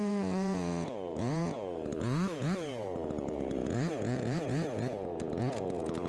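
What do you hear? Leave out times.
Chainsaw engine revving up and down repeatedly under the throttle.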